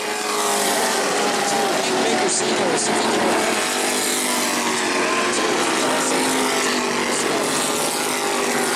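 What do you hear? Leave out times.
E-Mod race cars running around a short oval at racing speed, several engines at once, their pitch rising and falling as the cars go through the corners and pass by.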